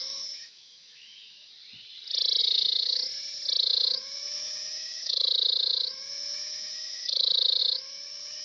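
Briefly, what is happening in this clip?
Cicada singing.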